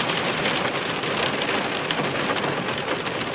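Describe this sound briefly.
Steady rain falling on a surface: an even, unbroken hiss of many drops that holds at one level throughout.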